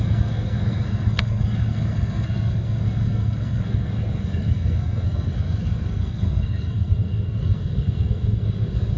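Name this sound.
freight train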